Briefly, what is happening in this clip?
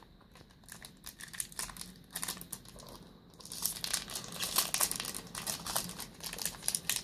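Foil Yu-Gi-Oh booster pack wrapper crinkling in the hands as it is picked up and torn open at the top.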